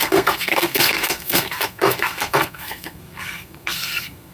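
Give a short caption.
A sheet of paper crinkling and rustling in irregular bursts as a cat paws and bats at it on a computer keyboard, with a few sharp taps among them. It is a noise the cat makes to get attention.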